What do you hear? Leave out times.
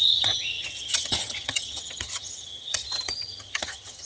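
A machete knocking and slicing at bamboo shoots as their husks are stripped off, a scattered series of sharp knocks, with small birds chirping in between.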